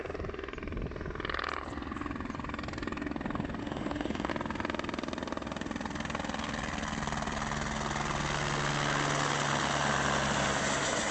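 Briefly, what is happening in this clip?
Helicopter approaching and passing low overhead.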